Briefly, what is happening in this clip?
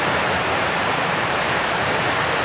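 Heavy rain falling on a corrugated metal roof, a steady, unbroken rush of noise.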